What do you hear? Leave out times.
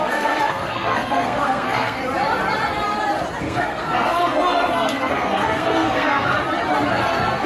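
Crowd chatter: many people talking over one another at once, at a steady level throughout.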